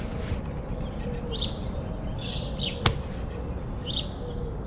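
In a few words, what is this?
chirping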